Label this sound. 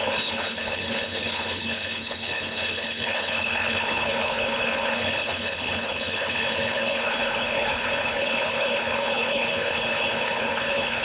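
tool grinder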